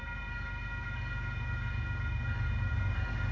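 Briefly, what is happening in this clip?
A train passing close by.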